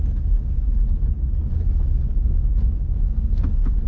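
Kia Niro EV driving over a rough, potholed road: a loud, steady low rumble of tyres and suspension, with no engine sound, and a few light knocks near the end.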